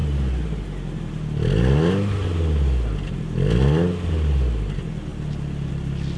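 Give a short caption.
Toyota Celica All-Trac's turbocharged 3S-GTE four-cylinder idling.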